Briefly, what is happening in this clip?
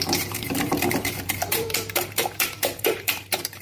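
Wire whisk beating eggs and sugar in a glass bowl, its wires clicking fast and steadily against the glass.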